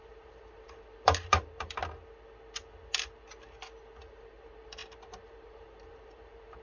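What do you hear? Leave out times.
Scattered light clicks and taps of hands handling parts inside a Bambu Lab P1P 3D printer's chassis.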